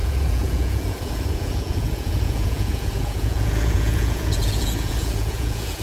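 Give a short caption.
Vehicle engine and tyre noise heard from inside the cab while driving on a wet road.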